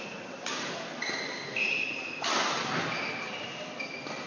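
Badminton in a sports hall: a few sharp racket-on-shuttlecock hits, the loudest about two and a half seconds in, ringing in the hall. Between them come short high squeaks of court shoes on the court mat.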